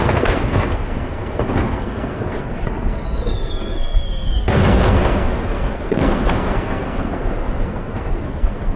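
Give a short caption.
Aerial firework shells bursting, with crackling throughout.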